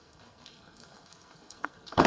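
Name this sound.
hand tools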